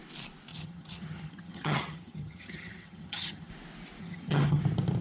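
Small brush scrubbing corrosion out between a spinning reel's seized bearing and its gears, in short quick strokes. There is a sharp click about two seconds in, and a louder knock with a rattle of handling about four and a half seconds in.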